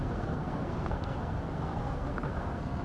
cologne, main station, vorplatz, mittagsglocken - night ambience on square
Cologne main station, main square night ambience
(Sony PCM D50, internal mics)